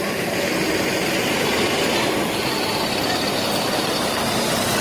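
Mercedes-Benz high-deck coach's diesel engine running steadily as the bus moves slowly past and pulls away.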